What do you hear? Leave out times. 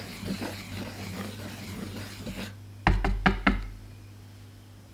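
Dry flour mixture being stirred in a wooden bowl.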